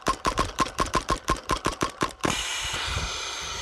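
A T15 paintball marker fed by an MCS Box Mag v2 firing a rapid string of about a dozen shots, roughly five or six a second. The shots stop about two and a half seconds in, and a steady hiss of air follows as the tank runs out of air.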